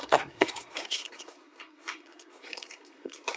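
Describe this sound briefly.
Utility knife cutting an asphalt roofing shingle: an irregular run of short gritty scrapes and tears as the blade is drawn through the granule-coated mat.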